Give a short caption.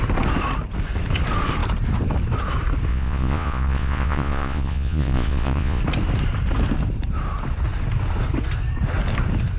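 Enduro mountain bike ridden fast down a rough forest trail. Constant wind buffets the microphone, tyres rumble over dirt, and the bike rattles with frequent sharp knocks as it hits roots and rocks.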